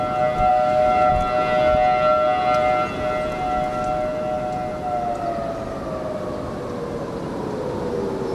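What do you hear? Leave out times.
Distant 1980 Federal Signal Thunderbolt 1003A siren sounding its Attack cycle: a two-tone chord held steady.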